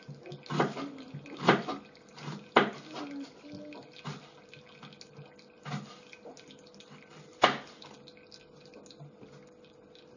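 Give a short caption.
Watery juices from frying shaggy ink cap mushrooms being poured off from a tilted frying pan past its held lid, in irregular splashes and dribbles. The excess liquid is being drained so the mushrooms fry rather than boil.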